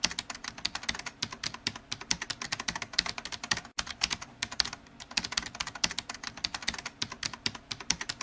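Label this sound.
keyboard typing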